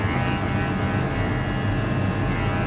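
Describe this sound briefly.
Cordless electric dog clipper running with a steady, even hum as it trims a standard poodle puppy's coat.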